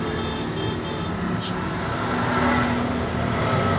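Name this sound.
road traffic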